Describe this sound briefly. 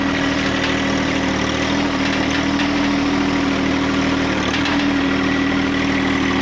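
John Deere 1025R compact tractor's three-cylinder diesel engine running steadily while the loader-mounted stump bucket is pushed through the soil digging a trench.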